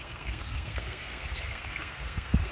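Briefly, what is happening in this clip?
Backyard koi pond waterfall splashing steadily into the pond.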